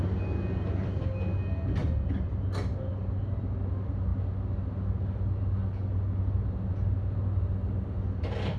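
Cab of a JR Yamanote Line electric commuter train standing still: a steady low hum, with a couple of clicks two to three seconds in and a short hiss near the end.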